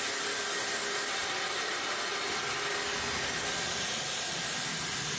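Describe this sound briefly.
Steady spray hiss from the flexible segmented nozzles of a VMC650 vertical machining center blasting onto the vise-held workpiece, over a faint steady machine hum.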